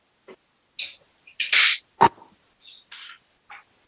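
Brief, faint handling noises and a short hiss, then a single sharp click about two seconds in as a paint bottle is set down on the table.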